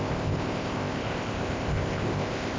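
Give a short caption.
Ocean surf breaking and washing up a beach.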